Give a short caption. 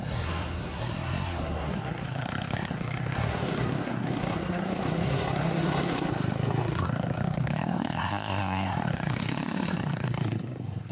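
Dirt bike engine revving hard under load on a steep hill climb, its pitch rising and falling repeatedly as the throttle is worked.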